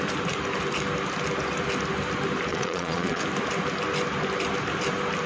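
Thick cornflour-thickened gravy boiling in a pot: a steady bubbling hiss with a few faint pops.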